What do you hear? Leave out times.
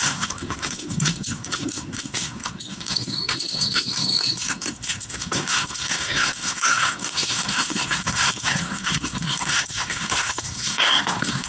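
Hands kneading stiff maida dough in a steel bowl: a steady run of small squelches, slaps and knocks.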